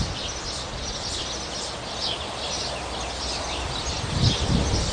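Small birds chirping in the trees, short high notes repeating two or three times a second, with low rumbling bursts at the start and again about four and a half seconds in.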